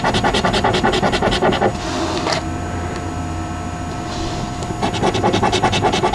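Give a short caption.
A coin scraped rapidly back and forth over a scratch-off lottery ticket, rubbing off the latex coating.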